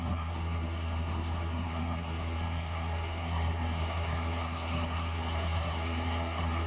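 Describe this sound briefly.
John Deere 4955 tractor's six-cylinder diesel engine running steadily under load while pulling a 30 ft air drill. The engine grows steadily louder as the rig comes close.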